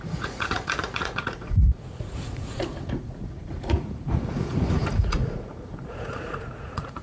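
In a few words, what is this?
drill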